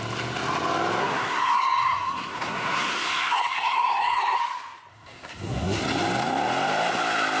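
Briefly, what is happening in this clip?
2012 Ford Mustang GT's 5.0-litre V8 revving up and down over and over while the rear tyres squeal as the car slides in circles on wet pavement.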